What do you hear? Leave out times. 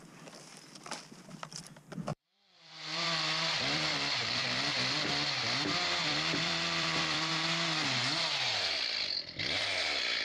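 Gloved hands handling a wire-rope choker cable in brush, with scattered clicks and rustles.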